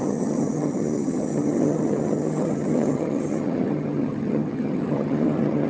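Jet engines of an Airbus A320 rolling along the runway: a steady, heavy rumble with a thin high whine that fades out about three seconds in.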